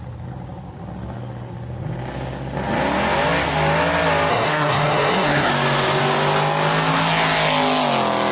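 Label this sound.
car engine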